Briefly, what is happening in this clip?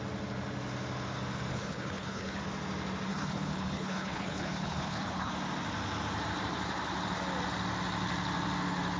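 Mack Cruiseliner cab-over semi tractor's diesel engine running as the truck rolls slowly up and past.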